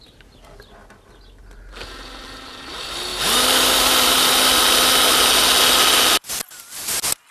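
Power drill spinning up about three seconds in and running steadily for about three seconds as a small bit bores into the plastic body of a stuck ABS wheel speed sensor in the hub. It then stops abruptly, followed by a few short bursts of noise.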